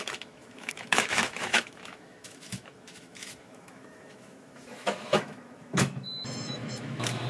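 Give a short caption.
A string of short kitchen food-prep sounds: hands handling food, plastic packaging and utensils, coming in separate irregular bursts with quiet gaps.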